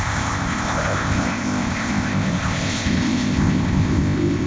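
2017 Ram Power Wagon's 6.4-litre HEMI V8 revving as the truck drives through a mud pit, the engine note rising and falling.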